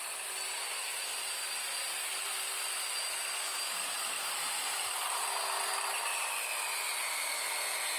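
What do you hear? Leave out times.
Handheld electric brush sander running along a wooden board, its spinning brush scouring out the soft grain to raise the wood figure (ukezukuri). A steady high motor whine over a scrubbing noise.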